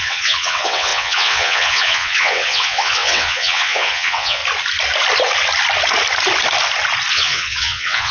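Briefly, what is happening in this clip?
Steady splashing and trickling of water in a concrete fish pond, where a dense crowd of tilapia, gourami and climbing perch churn the surface.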